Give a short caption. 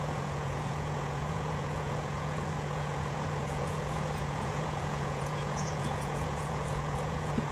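Steady low hum over an even background noise: room tone.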